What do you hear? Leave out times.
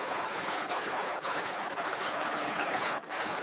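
Steady rushing outdoor background noise, even and unbroken.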